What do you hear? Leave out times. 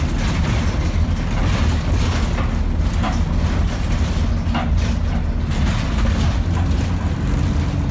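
Dennis Dart single-deck bus under way, heard from inside near the back.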